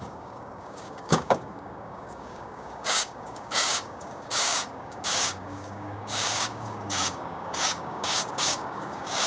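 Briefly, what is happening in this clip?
Gloved hands brushing sawdust off the freshly chainsaw-milled surface of a copper beech log.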